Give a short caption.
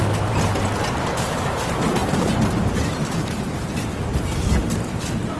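Tornado winds and rain battering a building: a loud, steady rush with many sharp clicks and knocks of flying debris.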